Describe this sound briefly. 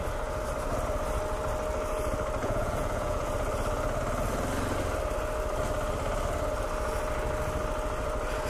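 2016 KTM 690 Enduro R's big single-cylinder four-stroke engine running steadily on the move, revs changing little, heard from the rider's helmet camera with wind rushing over the microphone.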